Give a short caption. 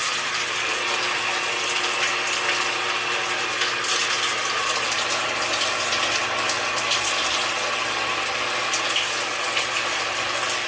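A thin trickle from a bathroom tap runs quietly.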